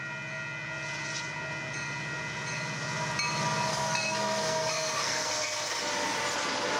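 Union Pacific diesel locomotive's air horn blowing one long chord, several notes held together, over the low throb of the diesel engines. It gets louder about three and a half seconds in and then fades. The rushing noise of the locomotives and train going by takes over.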